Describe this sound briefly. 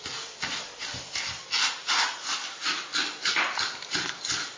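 Silicone spatula stirring and pressing crushed digestive biscuits moistened with melted butter in a glass bowl: a quick, irregular run of soft scrapes and taps.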